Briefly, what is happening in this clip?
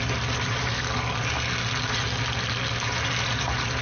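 Chicken pieces sizzling in a nonstick frying pan as the juices they have released cook off, stirred now and then with a spatula. The sizzle grows louder over the stretch.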